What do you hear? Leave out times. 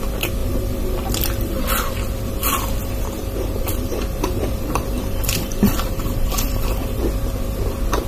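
Close-up mouth sounds of someone eating crisp fried pakoras (gram-flour fritters): repeated crunchy bites and chewing, with sharp crackles scattered all through.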